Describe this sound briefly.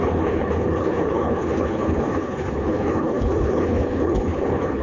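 Steady rumble of a road bike rolling on asphalt: tyre and wind noise picked up by a camera mounted on the handlebars.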